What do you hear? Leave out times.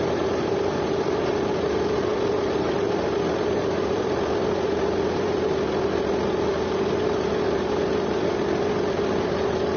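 Jiangdong 8 hp single-cylinder diesel engine running steadily under load, belt-driving a mill that is grinding dried coffee beans: a loud, even mechanical drone with machine rattle.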